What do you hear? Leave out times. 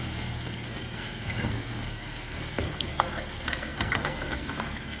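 Metal clicks and rattles of a drill-bit sharpening jig's clamp being unscrewed and the twist drill bit lifted out of it.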